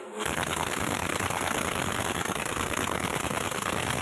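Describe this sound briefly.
Heavy-duty impact wrench hammering continuously on the nut of a puller bracket, working against the heavy load of a power cell stuck in a rock breaker's frame.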